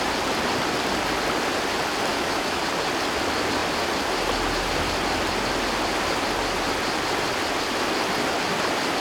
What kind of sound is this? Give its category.
Sound effects > Natural elements and explosions